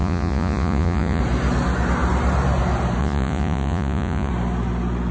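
Heavy truck's diesel engine running steadily at a low, even pitch as the tractor-trailer drives past.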